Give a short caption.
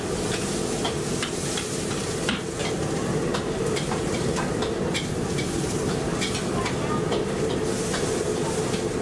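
Thin rice noodles stir-fried in a steel wok: a metal spatula scrapes and clacks against the pan again and again over a steady sizzle and a low hum.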